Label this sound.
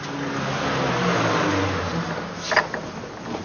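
vehicle engine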